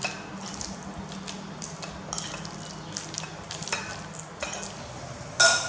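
Metal spoon stirring a wet filling of shredded vegetables and minced meat in a ceramic bowl: soft squishy mixing with scattered clicks of the spoon against the bowl. Near the end comes one loud, ringing clink of spoon on bowl.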